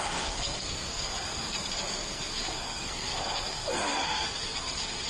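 A man breathing hard through a set of barbell forward lunges under an 80 kg load: a sharp exhale at the start and a louder exhale about four seconds in whose pitch drops, with quieter breaths between.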